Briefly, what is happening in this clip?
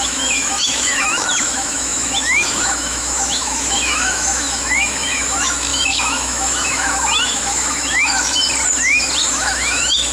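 Many birds calling at once: a constant chatter of short chirps and quick whistles, over a steady high-pitched whine.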